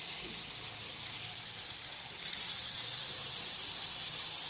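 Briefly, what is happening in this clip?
Tamiya Mini 4WD car's electric motor and gears running at a steady speed as it is held in the hand, wheels spinning free.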